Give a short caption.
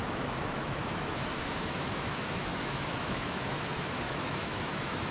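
Waterfall water rushing steadily as an even noise.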